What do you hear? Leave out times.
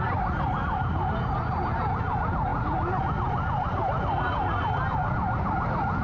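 Emergency vehicle siren in a fast yelp.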